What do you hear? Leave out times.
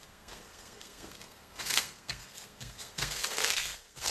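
Plastic cling film crinkling as hands fold it around a mound of tart pastry dough.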